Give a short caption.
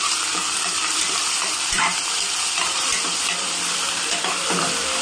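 Chopped onions and green chillies sizzling in hot oil in a pressure cooker, with a steel spoon scraping and clicking against the pot as they are stirred.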